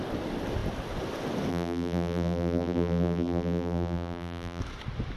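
Surf washing up over the wet sand at the water's edge, with wind buffeting the microphone.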